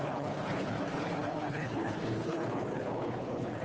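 Engines of several small hatchback race cars running at speed on a dirt track. The mixed, wavering engine note holds steady throughout, heard from the spectator side.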